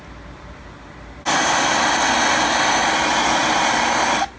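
Propane torch flame burning steadily: a loud, even rushing noise that starts suddenly about one and a half seconds in and stops suddenly near the end.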